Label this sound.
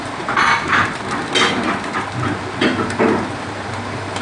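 grilling fish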